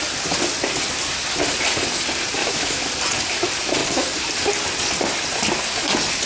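Footsteps and the rustle of loads as several men in rubber boots walk along a dirt path carrying heavy sacks of coffee cherries, a string of soft irregular steps and knocks over a steady outdoor hiss.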